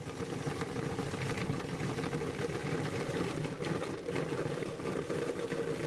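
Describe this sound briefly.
Belt-driven meat grinder running steadily, its auger crushing hard coated candies into crumbs with a loud, continuous crunching rattle.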